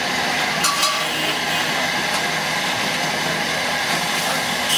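Steady hum of traffic and machinery, with light clinks of a metal spoon against a plastic dessert glass about a second in and again near the end.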